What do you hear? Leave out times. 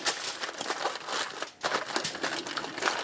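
Aluminium foil crinkling and crackling as hands fold and crimp it tightly around a rack of pork spare ribs, in uneven stretches with brief pauses.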